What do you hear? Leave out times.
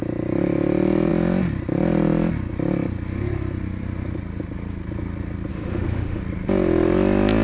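Dirt bike engine running under constant throttle changes, its pitch rising and falling again and again with short drops as the throttle is let off.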